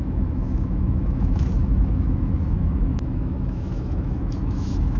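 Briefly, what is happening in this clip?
Steady low rumble of a vehicle driving on a paved road, heard from inside the cab: engine and tyre noise.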